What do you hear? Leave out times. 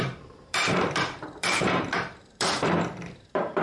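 Hand hammer striking the metal of an electric motor being knocked apart.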